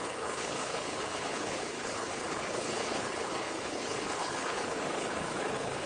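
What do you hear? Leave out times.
Fenestron-tailed twin-turbine air-rescue helicopter running at power, lifting off and climbing away: steady, loud rotor and engine noise.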